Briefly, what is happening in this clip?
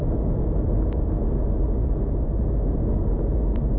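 Steady engine and road noise inside a motorhome's cab cruising at motorway speed, heaviest in the low rumble, with a few faint ticks.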